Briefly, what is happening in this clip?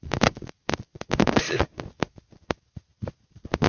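Buttered hands working soft yeast dough for pączki.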